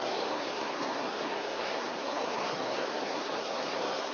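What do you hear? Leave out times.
Fast mountain stream rushing over rocks and boulders, a steady, even roar of water. A few short clicks stand out.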